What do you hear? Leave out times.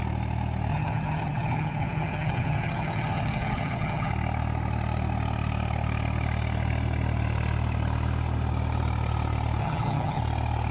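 Swaraj 855 FE tractor's diesel engine running steadily under load while it drives a rotavator through a flooded paddy field.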